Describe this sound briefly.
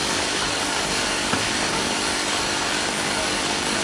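Steady hiss of rain falling on a stationary Formula 1 car, heard through its onboard camera microphone.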